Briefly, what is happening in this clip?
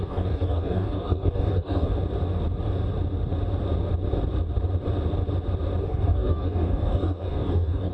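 Steady wind rush and low rumble on a racing bicycle's onboard camera microphone while riding at speed.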